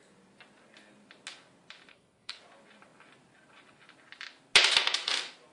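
Budgerigar pecking at and pushing small things about on a wooden desk: scattered light taps and clicks, then a loud rapid rattle of clicks about four and a half seconds in.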